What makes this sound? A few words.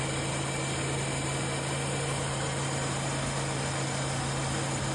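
car engine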